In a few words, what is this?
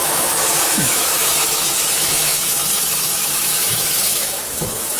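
washing machine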